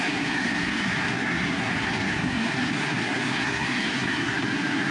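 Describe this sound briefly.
An electric-hauled express of LHB coaches passing close at about 130 km/h, with a loud, steady rush of wheels on rail.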